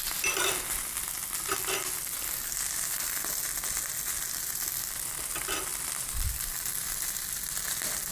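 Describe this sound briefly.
Butter-basted marinated chicken pieces sizzling on a perforated metal grill plate over a gas flame.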